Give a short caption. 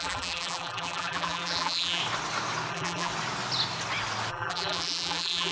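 Oriental magpie robin calling: a long run of short chirps and brief whistled notes, some sliding downward, over a steady background hiss.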